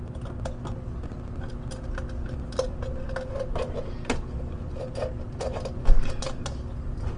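Light clicks and taps of plastic parts and a small screwdriver as an electric kettle's plastic handle is taken apart, with one louder low thump about five and a half seconds in.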